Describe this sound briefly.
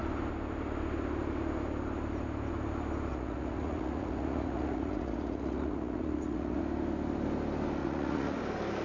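Newag Dragon E6ACTd locomotive approaching on its diesel engine, which runs steadily and grows louder as it nears.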